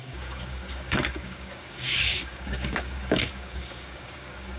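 Leather strap being handled on a cutting mat: a few sharp taps and knocks as it is set down, and a brief rustling slide near the middle.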